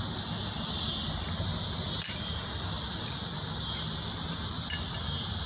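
Steady high-pitched chirring of insects, with two sharp clicks: a loud one about two seconds in and a fainter one near the end.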